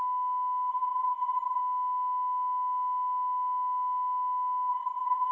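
Broadcast line-up test tone: a single steady pure tone, held unbroken after the brief end of a recorded voice announcement. It is the programme signal that fills the feed while the committee is suspended.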